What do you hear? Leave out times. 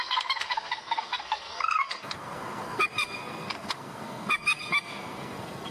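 Rail-family waterbirds (swamphen and moorhen type) calling.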